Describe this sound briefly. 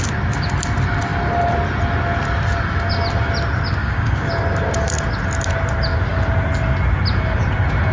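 Outdoor ambience dominated by a steady low rumble, with short high bird chirps and sharp little clicks from a fox squirrel cracking sunflower seeds.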